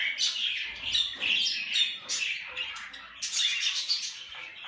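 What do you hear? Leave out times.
Cockatiels calling.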